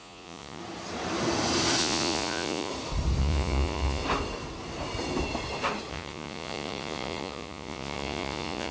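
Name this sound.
freight train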